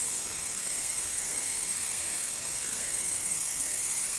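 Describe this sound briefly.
Reciprocating saw mounted blade-up as a jigsaw, its motor running steadily with a high whine and hiss.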